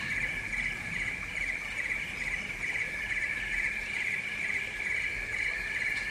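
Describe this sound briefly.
Steady, evenly pulsing insect trill.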